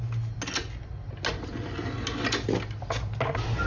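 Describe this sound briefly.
Leather skiving machine at work as pieces of leather are fed through its blade and roller: scattered sharp clicks and taps over a steady low hum.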